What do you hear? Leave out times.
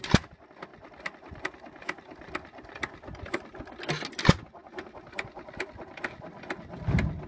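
1919 Amanco Hired Man 2-1/4 HP hit-and-miss stationary engine running.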